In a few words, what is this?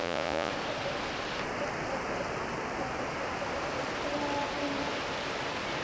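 stream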